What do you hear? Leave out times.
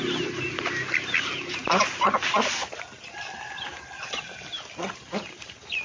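Domestic geese, ducks and chickens calling in a farmyard.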